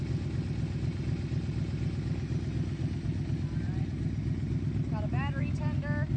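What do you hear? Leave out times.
1999 Yamaha Royal Star Venture's 1294 cc V4 engine.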